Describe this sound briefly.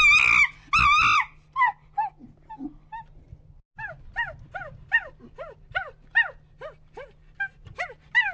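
Rhesus macaque calling.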